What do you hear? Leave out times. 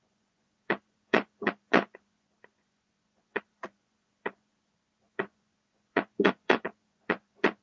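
Dry-erase marker writing on a whiteboard: a string of short, faint taps and scratches from the pen strokes, irregularly spaced.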